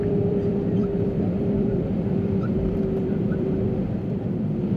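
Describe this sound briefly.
Airbus A319 cabin noise while taxiing after landing: the engines run at idle with a steady low drone, under a steady hum that slowly drifts slightly lower in pitch.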